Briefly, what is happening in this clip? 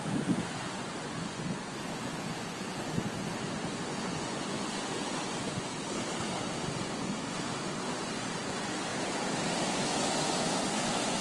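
Ocean surf breaking over rocks and washing up a sandy beach, a steady wash that swells louder as each wave comes in and eases off in between, with two quieter lulls.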